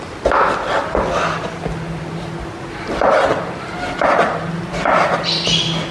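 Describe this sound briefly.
Kitchen knife cutting peeled raw breadfruit into small pieces, the blade chopping down through the firm flesh onto a wooden cutting board. About nine separate chops, unevenly spaced.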